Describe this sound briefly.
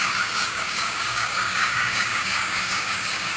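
Sound decoder of an Arnold N-scale model of the steam locomotive 41 001, playing steam-engine chuffing and hiss through its tiny onboard speaker, thin and lacking any low end.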